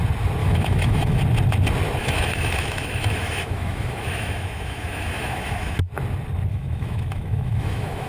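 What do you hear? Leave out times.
Wind buffeting the camera's microphone during a descent under an open parachute canopy, a steady low rumble.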